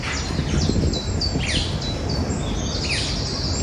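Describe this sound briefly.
Songbirds singing and chirping, many short quick falling notes and trills, over a steady low rumble of outdoor background noise.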